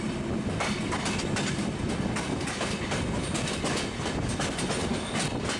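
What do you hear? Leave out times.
Sundarban Express passenger coach rolling along, heard from an open window aboard: a steady rumble with irregular clickety-clack as the wheels cross rail joints.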